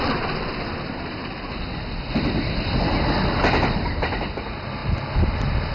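Loud, steady rumble of a train running past at speed, dying away near the end.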